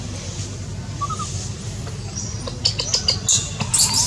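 Baby macaque giving a run of short, high-pitched squeals and cries in the last second and a half, in distress as its mother handles it roughly.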